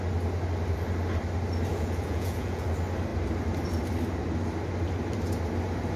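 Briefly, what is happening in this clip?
Steady low engine hum and road noise heard from inside a moving city bus.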